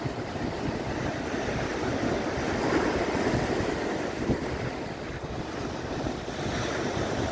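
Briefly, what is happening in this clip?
Sea surf breaking and washing up on the shore in slow swells, with wind rumbling on the microphone.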